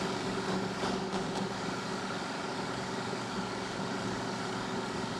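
Powermatic 1150 drill press, with its 3/4-horsepower single-phase motor, running steadily with a step drill bit cutting into a small metal plate. A steady hum with a few faint ticks in the first two seconds.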